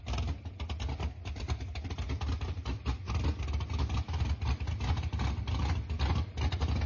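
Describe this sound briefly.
A race car's carbureted V8 running loudly at a steady idle.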